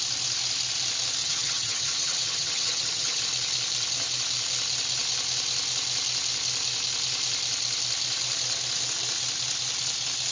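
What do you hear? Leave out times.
Lego inline-12 pneumatic engine with a scotch-yoke crank running on compressed air: a steady hiss of exhausting air over a fast, even rattle of the plastic pistons and crank.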